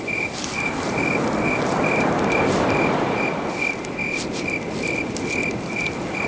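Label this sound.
cricket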